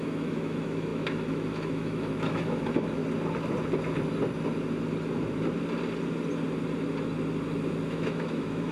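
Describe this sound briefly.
JCB 3DX backhoe loader's diesel engine running steadily, with a few sharp knocks scattered through.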